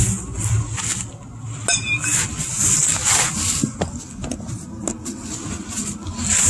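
A metal baseball bat hits a pitched ball about one and a half seconds in with one sharp ping that rings briefly. A few fainter ticks and some rustling noise follow.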